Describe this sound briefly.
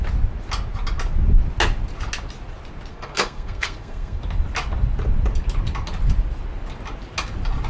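Milwaukee Fuel cordless ratchet whirring in three long steady runs and one short burst, backing out the fasteners of a pickup's lower plastic air dam. After the runs come scattered clicks and knocks of parts being handled.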